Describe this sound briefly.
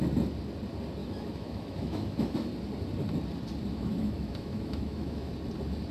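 Passenger train running fast, a steady low rumble of wheels on rails and carriage noise, heard from inside the carriage.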